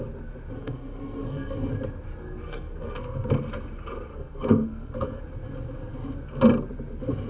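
Sewer inspection camera and its push cable being worked forward and back through a cleanout: scattered clicks and knocks over a low rumble, with two louder thumps about four and a half and six and a half seconds in.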